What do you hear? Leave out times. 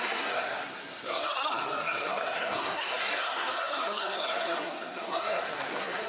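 Spectators shouting at the boxers in a large, echoing hall, one long drawn-out call after another, with a few thuds among them.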